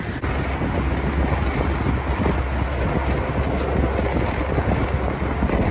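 Steady low rumble of a river ferry's engine heard from its deck, mixed with wind noise on the microphone. About half a second in there is a brief break, after which the low rumble is stronger.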